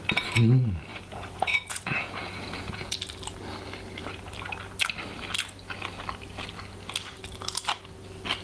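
A person chewing and crunching a mouthful of black-bean-sauce ramyeon with crisp vegetables, close to the microphone, with many small irregular crackles. A brief hummed sound comes about half a second in.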